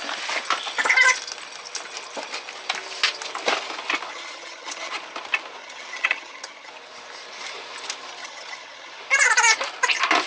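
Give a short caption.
Frigidaire dishwasher on its drain cycle.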